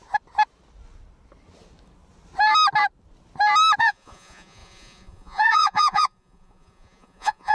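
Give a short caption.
Goose honking.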